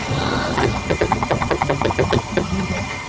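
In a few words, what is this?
variac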